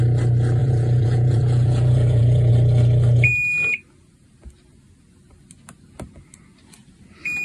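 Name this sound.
dishwasher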